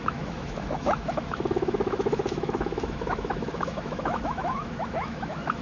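Guinea pigs squeaking with many short rising notes, with a low, rapidly pulsing purr-like rumble running for about a second and a half from shortly after one and a half seconds in.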